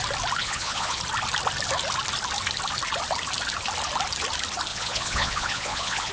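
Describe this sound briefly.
Small pond fountain spraying fine jets of water that fall back onto the pond surface: a steady splashing trickle.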